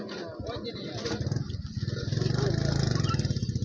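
Indistinct voices of people talking, with a low steady rumble that grows louder in the second half.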